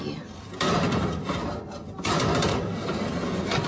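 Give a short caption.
Metal baking tray of cupcakes being moved to a higher shelf of an open oven: the tray scrapes and clunks against the oven's rails.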